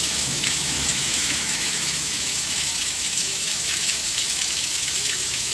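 Heavy rain falling on a wet paved road and pavement, a steady hiss of drops splashing on the surface.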